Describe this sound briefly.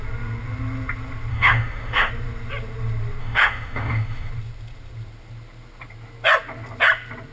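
Off-road vehicle engine running at low speed.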